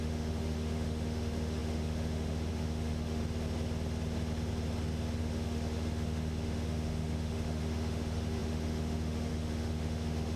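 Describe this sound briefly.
Cabin sound of a Mooney M20J in flight: its four-cylinder Lycoming engine and propeller give a steady, unchanging drone over an even hiss of airflow.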